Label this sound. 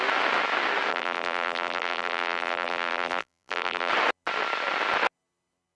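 radio static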